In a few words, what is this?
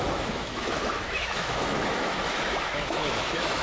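ocean waves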